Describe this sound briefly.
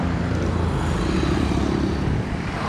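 Road traffic at the roadside.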